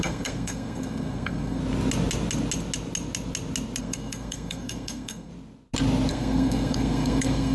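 Light metallic clicks from a hand pick working against a copper strip in the slot of a steel lathe fixture: a few at first, then an even run of about five a second for some three seconds, then a few scattered ones. A steady machine-shop hum runs underneath, and the sound drops out briefly twice.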